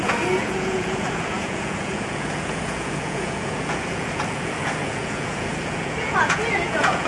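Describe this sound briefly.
Indistinct voices of people nearby over a steady low hum and background noise.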